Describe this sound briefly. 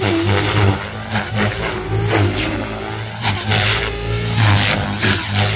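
Align T-Rex 470 electric RC helicopter flying hard aerobatics: a steady low rotor hum with repeated swooshing surges of blade noise, and a thin high whine that rises and falls as the load changes.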